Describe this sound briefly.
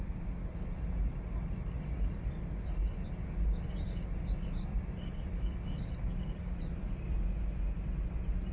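Car driving at highway speed, heard from inside the cabin: a steady low rumble of engine, tyres and wind.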